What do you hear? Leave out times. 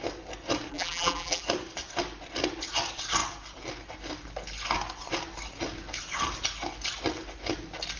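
A person biting and chewing a chunk of granular, frosty ice: a dense crackle of many small crunches.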